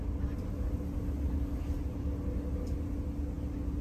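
A moving bus: a steady low rumble of engine and road, with a steady hum that sets in just after the start.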